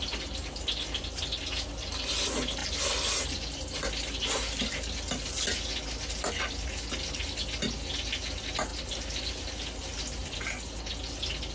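Eating at the table: forks clicking and scraping on a plate of spaghetti, with chewing and slurping, over a low steady hum.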